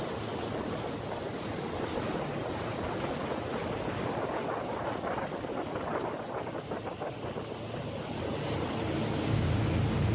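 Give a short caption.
Wind and water rushing past the hull of a Sea Ray 330 Sundancer under way.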